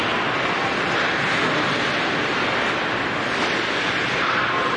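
Ice hockey rink game sound: a steady noisy hiss of skates on the ice and reverberant arena hubbub, with a few brief skate scrapes standing out.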